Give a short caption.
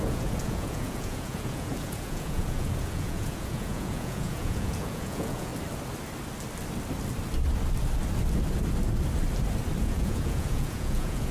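Steady rain falling, with thunder rumbling several times; the loudest roll comes in late on.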